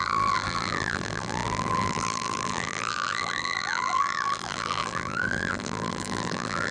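Riders on a swinging pendulum thrill ride screaming together: many overlapping high screams that rise and fall, over a steady rushing noise.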